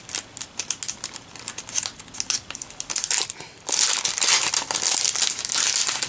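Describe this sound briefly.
Plastic packaging of a sticker pack crinkling as it is handled and opened by hand.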